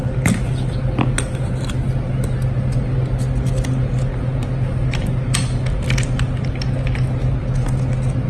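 Clicks and small plastic rattles from handling a 35mm film cartridge and its plastic canister, over a steady low hum. The loudest click comes about half a second in, as the canister lid pops off, and another sharp click comes a little past the middle.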